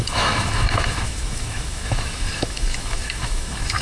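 Hooked rainbow trout splashing lightly at the surface as it is played in: scattered small, irregular splashes and knocks.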